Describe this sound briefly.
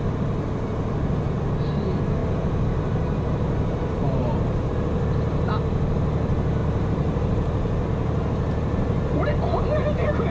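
Heavy tractor unit's diesel engine running steadily under way, a low drone heard inside the cab, with faint voices over it.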